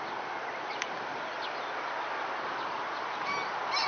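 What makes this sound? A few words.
bird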